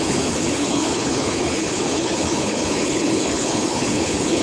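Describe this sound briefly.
Freight train of tank cars rolling by, its steel wheels running on the rails in a steady, loud noise.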